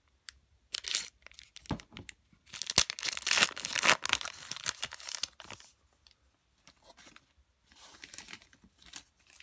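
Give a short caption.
Foil wrapper of a trading-card pack being torn open and crinkled.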